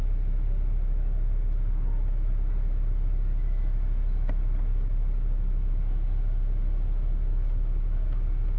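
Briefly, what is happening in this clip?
Steady low rumble inside a double-decker bus, engine and road noise, with a few faint clicks.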